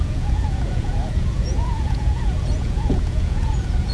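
Spinning reel being cranked while playing a hooked fish, its gears giving a faint thin whine that wavers up and down in pitch, over a steady low rumble.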